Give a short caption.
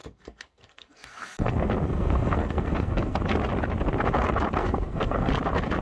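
Scattered light clicks.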